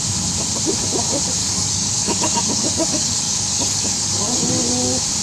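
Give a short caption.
Chicken clucking.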